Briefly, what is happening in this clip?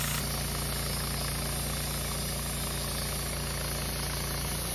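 An engine running steadily.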